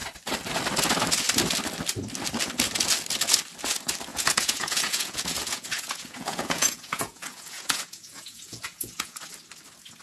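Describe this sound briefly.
Knife and spoon cutting and scraping the soft crumb out of round homemade bread loaves, with crust crackling.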